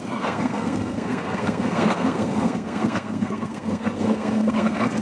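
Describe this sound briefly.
Inside a moving coach bus: the engine's steady drone and road noise, with frequent small rattles and clicks from the cabin fittings.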